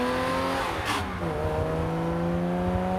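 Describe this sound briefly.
Jaguar E-Type's straight-six engine pulling hard, heard from inside the open cabin.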